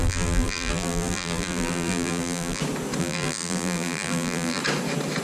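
Light, irregular clicking and ticking of a small 4 mm hex key turning in the M5 bolt of a helmet's visor plate as the bolt is being unscrewed.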